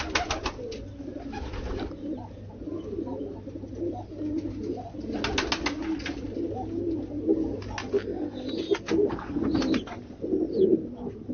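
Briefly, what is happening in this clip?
Domestic pigeons cooing without pause, several birds overlapping, with a few sharp clicks now and then.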